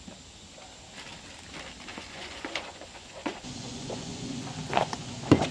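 Footsteps and scattered knocks and clanks from hand work on a propane gas riser pipe, sharper and louder in the second half, with a low steady hum coming in a little past halfway.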